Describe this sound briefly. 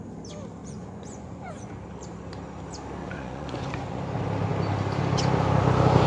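A road vehicle passing close by.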